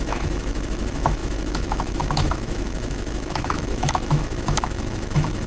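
Computer keyboard keys tapped in short, irregular runs as an IP address is typed in, the taps coming thickest about three to four seconds in.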